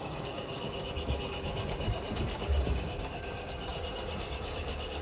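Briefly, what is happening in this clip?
Toy train running on its plastic track: a small electric motor whirring steadily with a fast, even ticking.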